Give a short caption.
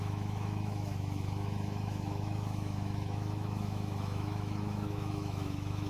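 Honda HRJ216 walk-behind lawn mower's four-stroke petrol engine running steadily at a constant speed, likely while mowing grass.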